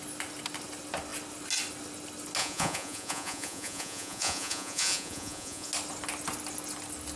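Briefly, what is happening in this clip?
Knife cutting soft steamed dhokla on a steel plate: irregular sharp clicks and taps of the blade against the metal plate, over a faint steady hum.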